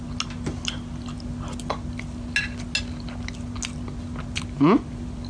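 A person chewing a mouthful of salad, with scattered small crunches. A brief rising vocal hum comes just before the end.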